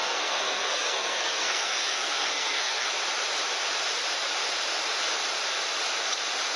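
Steady rushing of the Gullfoss waterfall heard up close: an unbroken hiss of falling water and spray.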